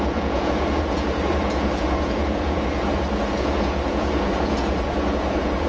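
Heavy cleanup machinery running with a steady, low, pulsing drone, unchanged throughout.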